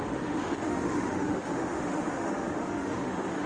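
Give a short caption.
Steady low background hum, like a fan or air conditioner running, with a few faint clicks.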